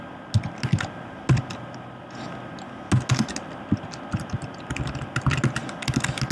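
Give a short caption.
Typing on a computer keyboard: sharp keystrokes in short, irregular bursts with pauses between them.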